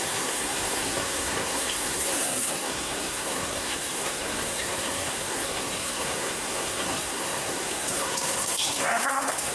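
Hotpoint Ultima WT960G washing machine on a wool wash, with a steady rush of water running into and around the drum. A few clicks and a short pitched sound come near the end.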